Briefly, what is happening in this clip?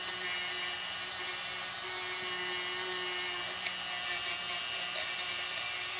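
Handheld rotary tool (Dremel-type) running at steady speed with a wire brush, scrubbing the dirty contactor on the underside of a Lionel 3927 track cleaning car. It makes one high, even whine without a break.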